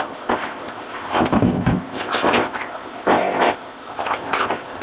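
Plastic toy packaging and cardboard rustling and crinkling as toys are unpacked by hand, in irregular bursts with a few sharp handling knocks.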